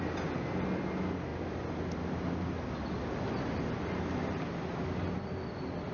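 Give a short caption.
Heavy port machinery running during a crane lift: a steady, loud mechanical drone with a low hum.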